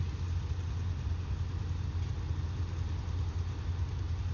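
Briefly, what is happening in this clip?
Diesel engines of track-maintenance machines such as a ballast tamper idling: a steady low drone that does not change.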